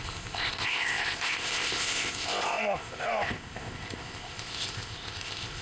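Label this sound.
grass rustling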